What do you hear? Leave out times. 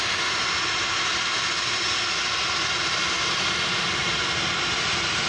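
Boeing 737-800's twin CFM56-7B turbofans running at takeoff thrust during the takeoff roll: a steady, loud jet noise with many whining fan tones.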